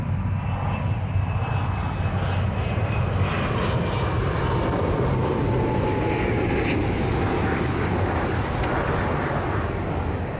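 Airplane flying overhead: a steady engine rumble that grows louder toward the middle and fades near the end, with a faint whine slowly falling in pitch as it passes.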